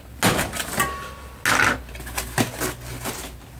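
A few sharp snaps and crackles of packing being cut and pulled apart: plastic zip ties snipped and foam wrapping on a bicycle wheel handled, with the loudest snap about halfway through.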